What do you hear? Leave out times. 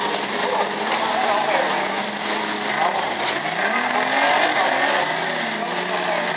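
Several banger racing cars' engines running and revving together as the pack circles a dirt oval, their pitches rising and falling over one another.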